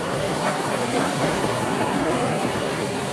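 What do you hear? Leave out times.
Storm surf breaking on the shore: a loud, steady rush of water noise. It starts with a low buffeting of wind on the microphone.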